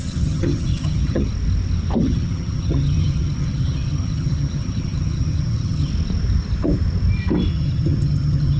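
Steady high-pitched insect buzz over a low rumble of wind and water, with a short swish at the very start and a few scattered light knocks and clicks.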